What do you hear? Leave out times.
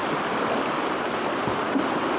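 Whitewater rapid rushing steadily.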